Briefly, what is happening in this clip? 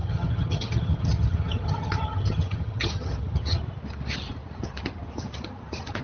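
Scattered faint clicks and small rustles of things being handled.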